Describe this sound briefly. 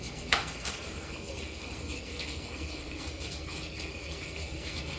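Water gurgling and sloshing under the slab at the foot of a radon mitigation system's PVC suction pipe: an irregular, crackly bubbling, pulled up by the radon fan's suction from a very high water table.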